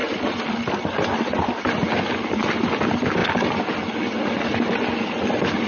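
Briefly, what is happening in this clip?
Mountain bike rolling fast down a rocky dirt trail: tyres crunching over dirt and rock, with the bike rattling and knocking sharply over bumps all the way through.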